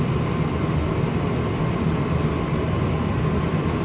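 Steady, even background hiss of room noise, like ventilation, with no distinct clicks or knocks.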